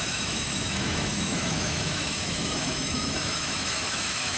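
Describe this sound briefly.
Norfolk Southern mixed freight train rolling past: the cars' steel wheels rumble on the rails with steady high-pitched wheel squeal.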